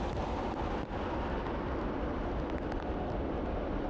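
Steady roar of a widebody jet airliner rolling out after touchdown on a wet, rain-soaked runway, blended with rain hiss. A few sharp ticks, with one louder knock about a second in.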